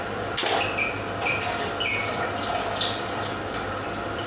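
Water splashing in a glass tank about half a second in, followed by scattered drips and small plinks, then a second splash right at the end.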